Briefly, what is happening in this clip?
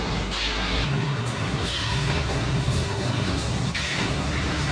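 Loud road traffic with a heavy truck passing close, a low engine drone under a rushing noise.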